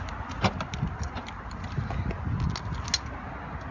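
Scattered clicks and light knocks over a low rumble as the trunk lid of a Ford Fusion is unlatched and raised. The loudest click comes a little over half a second in.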